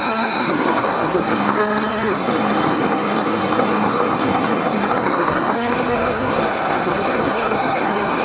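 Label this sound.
motorcycle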